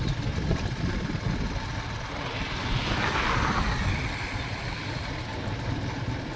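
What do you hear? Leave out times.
Motorcycle engine running steadily at low road speed, mixed with wind and road noise on the microphone.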